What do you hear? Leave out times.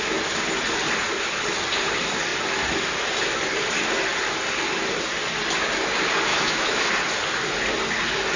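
Steady rushing hiss of a gas-fired soybean steamer running under the cloth-lined drums.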